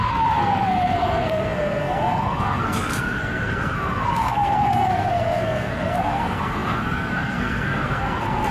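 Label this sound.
siren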